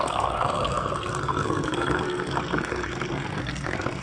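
Water pouring in a steady stream into a glass tumbler, splashing and filling it, the pitch of the filling rising slightly as the glass fills.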